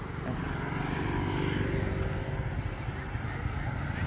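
Motorbikes and scooters riding past on a road, a steady engine and traffic rumble that swells slightly about a second in.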